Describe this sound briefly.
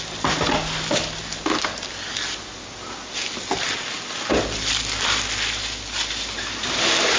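Clear plastic wrapping being crumpled and torn by hand.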